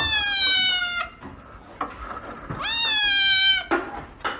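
Kitten meowing twice: two long, high meows of about a second each, each dipping slightly in pitch toward its end, the second about three seconds in.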